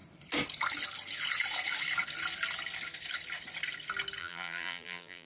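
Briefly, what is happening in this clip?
Water pouring from a plastic bottle into an empty stainless-steel steamer pot, splashing on the metal.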